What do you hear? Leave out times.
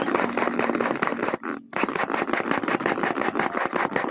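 Hand-pressed manual food chopper being pumped fast: a rapid, steady clatter from the plunger mechanism and spinning blades as they chop a nearly smooth, watery chili spice paste.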